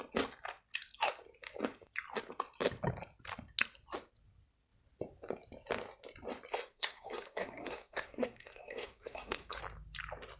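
Close-up crunchy chewing of a fresh cucumber slice: many quick, irregular wet crunches, with a short pause about four and a half seconds in.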